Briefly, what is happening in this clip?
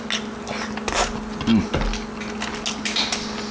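Close-up eating sounds of beef kaldereta eaten by hand: chewing, wet lip smacks and the squish of saucy braised beef, in many short sharp clicks over a steady low hum.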